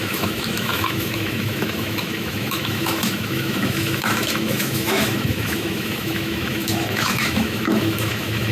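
A pot of pork bone and vegetable soup at a rolling boil, bubbling with scattered sharp pops over a steady low hum. The loudest pop comes about three and a half seconds in, with two more near the end.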